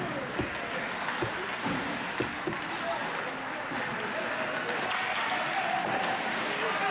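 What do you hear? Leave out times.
Indistinct spectator voices and calls at an ice hockey rink.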